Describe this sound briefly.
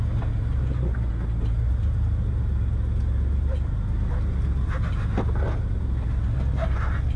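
Off-road 4x4's engine running at low revs as it crawls over slickrock.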